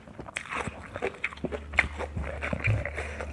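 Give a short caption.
A person chewing and biting crisp food close to the microphone.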